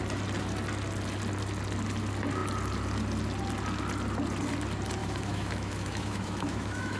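Vermicelli simmering in a thin tomato-masala liquid in a pan, bubbling with small scattered pops, while a wooden spatula stirs it through. A steady low hum runs underneath.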